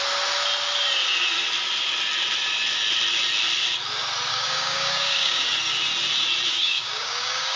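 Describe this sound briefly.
Angle grinder with an abrasive disc cutting into the steel of a broken oil-palm harvesting sickle.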